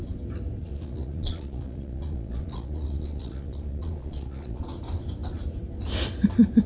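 Morkie puppy gnawing on a small plastic Happy Meal toy: irregular small clicks and taps of teeth on plastic. Near the end come two or three short, loud, low-pitched sounds in quick succession.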